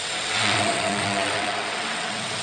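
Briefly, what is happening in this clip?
Small radio-controlled model helicopter spooling up.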